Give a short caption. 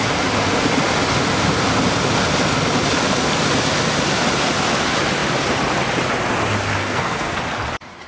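A Toyota Tacoma pickup driving through a shallow creek, its wheels throwing up water in a steady loud rush of splashing.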